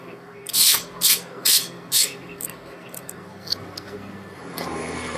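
Five short rustling rubs of a hand through a dog's long coat in quick succession, then a low steady hum sets in near the end.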